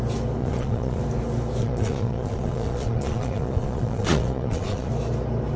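Hands pressing, folding and patting soft shortcake dough on a floured wooden cutting board: soft, scattered rubbing and scuffing strokes, with one sharper tap about four and a half seconds in, over a steady low hum.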